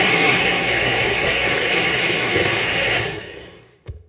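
Ninja countertop blender running at full speed, a loud steady whir with a low motor hum that starts abruptly, then cuts off a little after three seconds and winds down.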